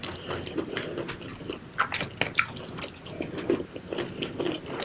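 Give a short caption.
KFC spicy fried chicken wings being bitten and chewed close to the microphone: a running string of soft crunches and quick mouth clicks.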